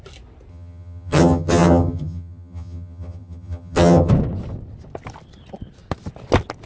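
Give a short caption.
Heavy thuds and knocks from a washing machine's steel cabinet and parts being handled while it is taken apart for scrap.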